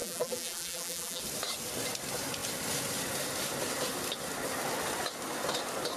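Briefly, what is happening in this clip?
Fried rice sizzling in a hot wok while a metal ladle stirs and scrapes it, with frequent quick clicks and scrapes of the ladle against the wok over a steady frying hiss.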